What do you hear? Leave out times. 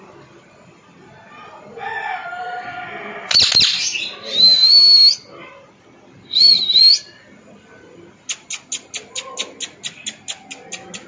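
Pet ring-necked parakeet calling: shrill squawks and whistled screeches.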